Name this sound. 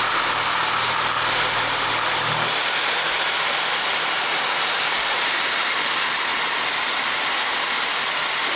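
milling machine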